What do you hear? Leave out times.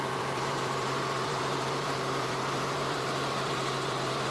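Steady drone of a light helicopter's engine and rotor in flight, heard from inside the cabin with wind noise.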